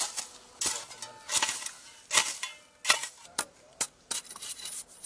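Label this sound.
hand tool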